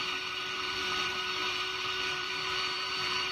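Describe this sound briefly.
Clinks and knocks of metal and glass being handled, some ringing briefly.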